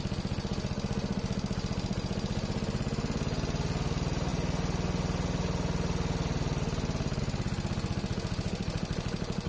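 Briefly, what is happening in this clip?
Honda GX160 single-cylinder four-stroke engine running on hydrogen gas.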